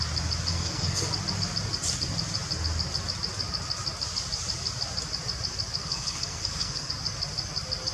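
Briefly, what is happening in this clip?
An insect chirping steadily in a rapid, even, high-pitched pulse, over a faint low rumble.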